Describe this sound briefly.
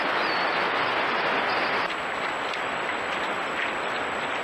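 Steady outdoor hiss with a few faint, short, high bird chirps.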